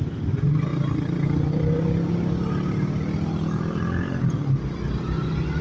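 Motorcycle engine running at steady low revs, with wind and road noise, as heard from a rider's on-board camera.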